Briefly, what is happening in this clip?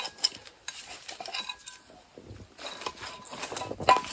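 Steel foothold trap being set by hand: scattered metallic clinks and clanks of the trap's jaws, springs and chain, some with a short ring.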